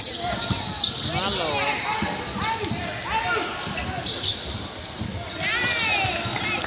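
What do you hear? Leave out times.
A basketball being dribbled on a hardwood gym floor.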